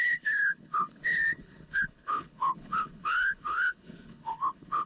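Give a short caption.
A person whistling a tune, a continuous run of short notes with pitch slides, over footsteps on a dirt trail.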